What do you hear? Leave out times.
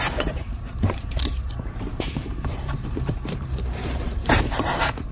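Steel push rods being handled in a cardboard holder: the cardboard crunches and scrapes as rods are pushed into and pulled from their holes, with several sharp clicks and knocks scattered through.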